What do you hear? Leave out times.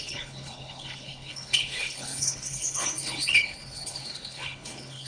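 Gouldian finch singing: a string of short, high, squeaky chirps and twittering notes, over a steady low hum.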